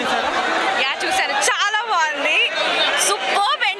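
Speech only: people talking into an interview microphone, several voices chattering over one another with a crowd behind.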